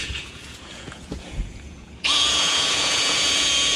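Milwaukee M18 cordless drill driving a chain-head flex shaft in a clay drain pipe: after a few light handling knocks, the drill starts suddenly about two seconds in and spins at a steady high speed with a steady whine. It is running on a freshly swapped battery, spinning faster than on the tired one.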